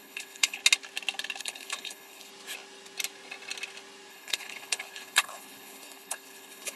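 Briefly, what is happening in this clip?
Irregular clicks and knocks of a UPS's sheet-steel case being handled and closed back up after a battery swap, over a steady low hum.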